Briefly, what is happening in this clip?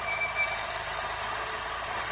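Bucyrus crawler dragline's engine running steadily under load as the machine hoists and swings its bucket.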